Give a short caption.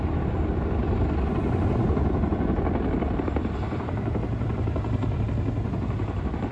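Chinook tandem-rotor helicopter hovering, its two rotors beating steadily in a loud, unbroken drone.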